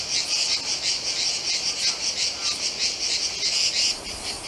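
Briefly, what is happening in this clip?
Cicadas singing.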